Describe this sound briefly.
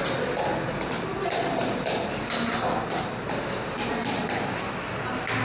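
Small spice jars with plastic lids being twisted open, handled and set down on a steel counter: scattered light clicks and taps.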